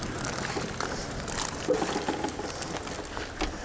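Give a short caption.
Nylon mesh keepnet rustling and rubbing as it is gathered up by hand.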